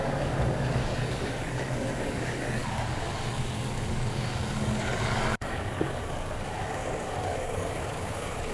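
HO scale model locomotive running around the layout track, a steady whirring rumble of its motor and wheels on the rails. The sound breaks off for an instant about five seconds in.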